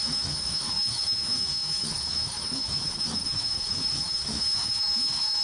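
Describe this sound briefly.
Automatic ear-loop face mask making machine running at speed: a steady high-pitched whine over a busy low mechanical rumble and clatter.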